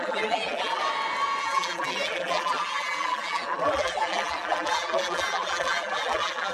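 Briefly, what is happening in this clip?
A group of teenage girls cheering and shouting together in high voices, loud and unbroken, in the celebration of a championship win.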